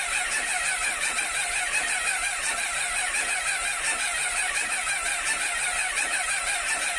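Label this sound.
motorcycle engine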